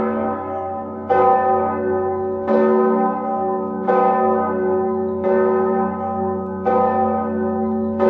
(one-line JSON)
{"title": "Pl. Saint-Vaast, Armentières, France - Armantières - église St-Vaast - volée tutti", "date": "2020-07-01 10:00:00", "description": "Armentières (Nord)\ntutti volée des cloches de l'église St-Vaast", "latitude": "50.69", "longitude": "2.88", "altitude": "18", "timezone": "Europe/Paris"}